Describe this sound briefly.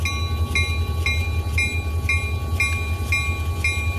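CSX diesel locomotive horn sounding four blasts, long, long, short, long: the grade-crossing signal. The locomotive bell rings steadily in evenly spaced dings throughout.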